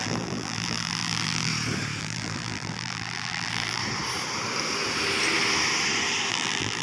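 Diesel engine of a Hino RK1JMT bus pulling uphill and passing close by, with a motorcycle going past near the start.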